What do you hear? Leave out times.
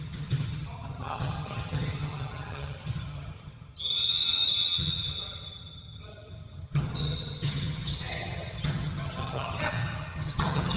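Volleyball play echoing in a sports hall: ball hits and footfalls, with players calling out.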